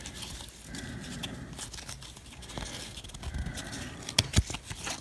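1998 Bowman baseball cards sliding and flicking against each other as a stack is thumbed through by hand: faint rustling with scattered light clicks, and two sharper snaps about four and a half seconds in.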